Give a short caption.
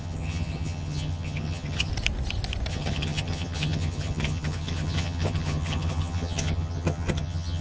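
Handling noise from a camera being moved around and repositioned in a car's engine bay: a steady low rumble with scattered light clicks and knocks.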